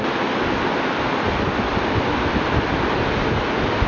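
Air buffeting the camera microphone: a steady hiss with an uneven low rumble that grows stronger after about a second and a half.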